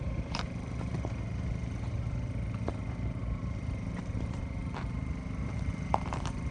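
A steady low outdoor rumble with a few faint, irregular clicks and ticks scattered through it, one sharper click about six seconds in.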